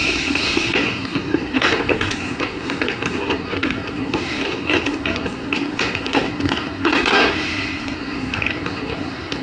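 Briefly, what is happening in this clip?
Irregular clicks, taps and rustles of hands handling a projector's plastic housing and main circuit board, pressing and lifting the board and working its ribbon-cable connectors.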